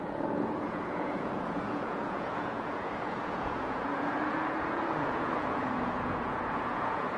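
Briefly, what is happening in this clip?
City street traffic.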